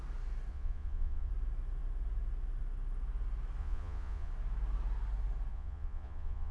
giessen, highway e44, traffic jam
in a traffic jam, while traffic is passing by regular on the parallel street
soundmap nrw - social ambiences and topographic field recordings